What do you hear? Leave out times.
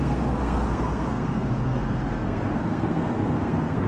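Class 37 diesel locomotive's English Electric V12 engine running as it approaches, mixed with steady road traffic noise.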